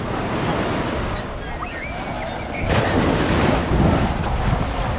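Ocean surf breaking and washing up a sandy shore, with wind rumbling on the microphone; it grows louder a little past halfway.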